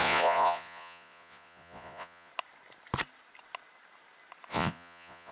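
A small sea wave splashing over a camera held at the water's surface, followed by scattered water ticks and two sharp knocks against the camera, about three and four and a half seconds in.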